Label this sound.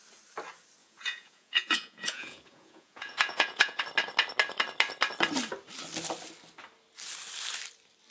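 frying oil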